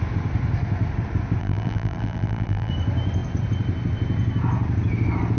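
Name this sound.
motorcycle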